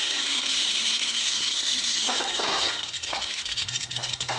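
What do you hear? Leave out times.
A power tool cutting through a weld in steel, its motor pitch sagging and recovering several times as it bites.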